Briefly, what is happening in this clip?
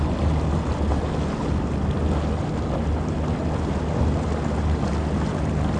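Boat engines running with a steady low hum, with water churning around the hulls.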